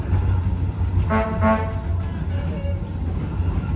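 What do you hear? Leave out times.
Foden steam wagon under way at walking pace: a steady low rumble from the engine and road wheels.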